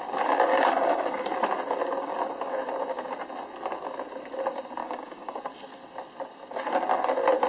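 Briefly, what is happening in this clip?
A plastic ball rattling and clicking fast around the circular plastic track of a cat scratcher toy as a kitten bats it, in three long spells.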